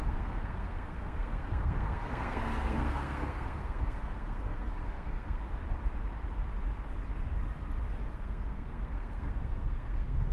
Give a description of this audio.
Recorded with a stereo pair of DPA 4060s and a Marantz PMD661.